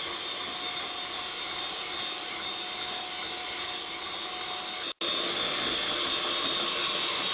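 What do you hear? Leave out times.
Electric hand mixer on a stand with a rotating bowl running steadily at speed, its beaters whipping zefir syrup into a thick white foam; a steady motor whine.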